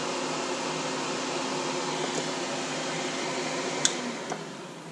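Soldering fume extractor fan running with a steady whir. About four seconds in there is a sharp click, and the fan noise then dies away.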